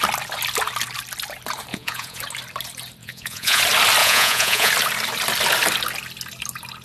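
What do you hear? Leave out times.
Hands scrubbing raw pork in a metal bowl of water.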